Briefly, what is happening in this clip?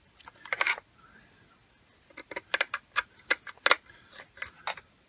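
Sharp clicks and taps from handling a small screwdriver and the hard plastic parts of a rear-view mirror mount.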